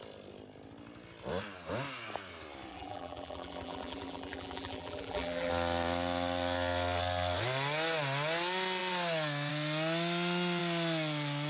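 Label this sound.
chainsaw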